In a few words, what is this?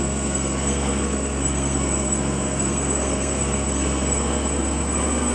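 boat engine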